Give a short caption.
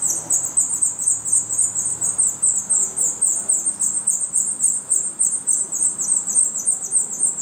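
Black redstart nestlings begging for food: a rapid, unbroken series of thin, high-pitched calls as the chicks gape at the adult at the nest.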